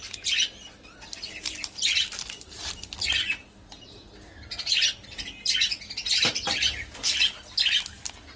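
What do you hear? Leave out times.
Plastic candy wrappers crinkling and rustling in short, irregular handfuls as sweets are unwrapped by hand, ending with a lollipop wrapper being peeled open.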